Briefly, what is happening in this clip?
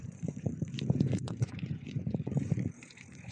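Bicycle being ridden: many scattered clicks and rattles from the bike over an uneven low rumble.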